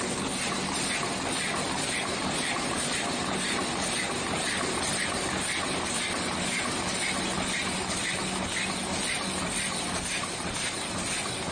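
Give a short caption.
Paper cup forming machines running on a factory floor.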